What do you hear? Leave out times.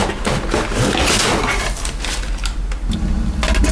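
Hands unpacking a Lite-Brite toy.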